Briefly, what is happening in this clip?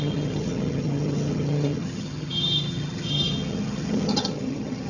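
Street traffic running close by: a steady low rumble of engines.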